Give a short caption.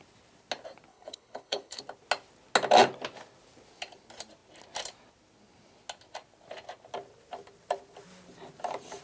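Hand tools on snowmobile front suspension bolts: a ratchet wrench clicking and metal parts clinking as the A-arm, spindle and sway bar link hardware is fitted and tightened.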